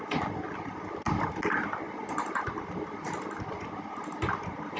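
Computer keyboard keys pressed in scattered single clicks, a second or so apart, during text editing.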